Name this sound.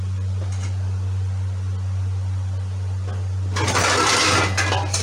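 cookware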